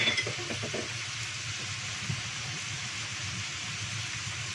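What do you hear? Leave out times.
Green chilies and garlic sizzling steadily in hot oil in a wok.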